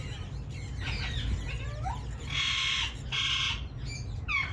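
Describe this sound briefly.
Birdsong.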